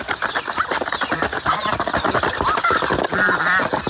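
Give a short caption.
Farmyard fowl feeding: Muscovy ducks' bills pecking and rattling fast in feed in a plastic tub, a dense run of clicks, with clucking and short calls from the flock.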